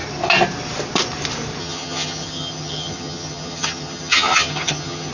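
A few sharp metallic clicks from a torque wrench being pulled on an engine block's crankshaft main-bearing cap bolts, two of them close together near the end.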